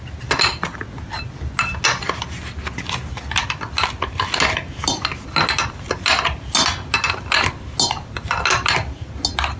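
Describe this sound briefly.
Irregular metallic clicks and clinks of hand tools and a steel fitting being handled and threaded into an engine block.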